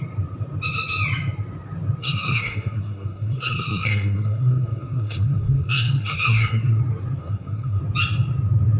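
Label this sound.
bird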